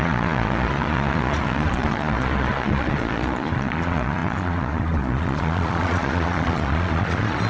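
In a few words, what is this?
traffic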